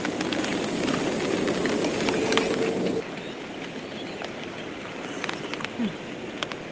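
Outdoor ambience of steady rain, with many scattered drops ticking. A louder low rumble fills the first half and cuts off abruptly about three seconds in.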